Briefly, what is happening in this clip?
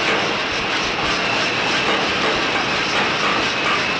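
Steady roaring din of drop-forging shop machinery.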